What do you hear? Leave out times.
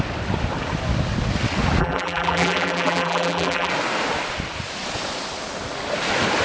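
Small sea waves breaking and washing up a sandy beach.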